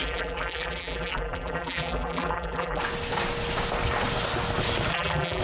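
Five-week-old Pointer puppies scampering and tussling over toys: an irregular patter of small claws and paws clicking and scuffing on the paper-covered floor.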